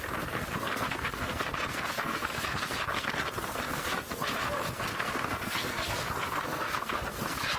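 Steady rush of wind buffeting the microphone aboard a small fishing boat under way, with the boat's engine and the water beneath it.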